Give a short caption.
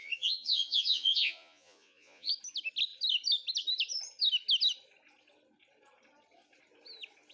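A caged kecial kuning, a yellow white-eye, singing loud bouts of rapid, closely packed chirping notes.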